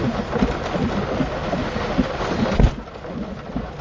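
Storm wind and rain noise with a run of low thuds, and one sharp bang a little under three seconds in, after which the noise drops off.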